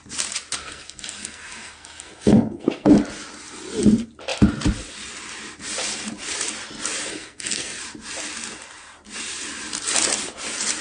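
Household steam iron sliding back and forth over parchment paper, a papery rubbing and crinkling that comes in repeated strokes. A few dull knocks come about two and a half to four and a half seconds in.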